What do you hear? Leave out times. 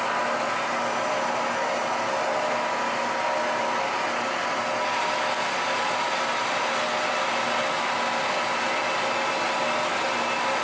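Giddings & Lewis RT 1250 CNC horizontal boring mill cutting with coolant spraying at the spindle: a steady machine whir with several held tones over an even hiss.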